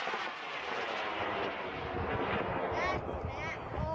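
High-power rocket motor burning just after liftoff: a loud rushing roar that slowly fades as the rocket climbs away. Voices call out near the end.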